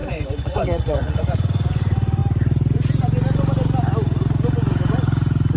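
Motorcycle engine running steadily close by, a fast even pulsing, with people talking over it in the first second or so.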